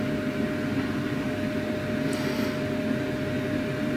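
Steady background room noise: a low hum and hiss with one faint steady tone through it.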